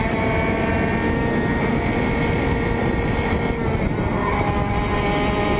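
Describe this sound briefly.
Racing kart engine running hard at high revs down a straight, heard from a camera on the kart's nose, with wind noise underneath. The note holds steady.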